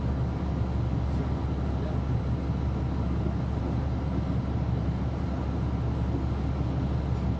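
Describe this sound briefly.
Caterpillar C13 ACERT diesel engine of a 2009 NABI 40-foot transit bus heard from on board, running at a steady speed with a deep, even hum. A few faint clicks and rattles sound now and then.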